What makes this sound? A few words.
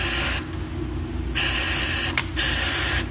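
compressed air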